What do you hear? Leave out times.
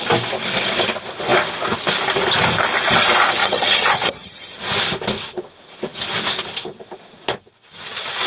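Rustling, shuffling and knocks as someone climbs in and moves about handling things inside a small camp trailer.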